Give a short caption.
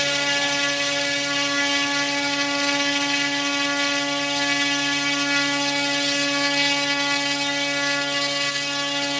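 Brushless electric motor spinning a 14x4.7 propeller at a steady high speed on a thrust test stand, making a loud, steady buzzing drone with one strong pitch, pulling about 3.3 kg of thrust.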